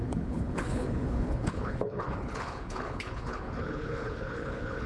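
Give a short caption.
XSharp tool-sharpening grinder starting its sharpening cycle.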